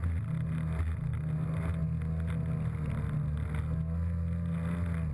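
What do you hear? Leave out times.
Jet ski engine running under throttle, its pitch rising and falling as the rider speeds up and eases off.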